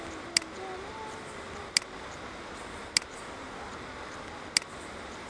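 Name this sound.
mouse click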